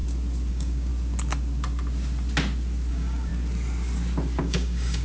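A steady low hum with a few short, light clicks scattered through it, the sharpest about two and a half seconds in.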